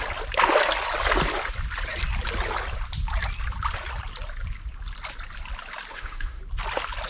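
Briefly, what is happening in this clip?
Footsteps wading through shallow water, a steady run of splashing sloshes that grows fainter as the wader moves away.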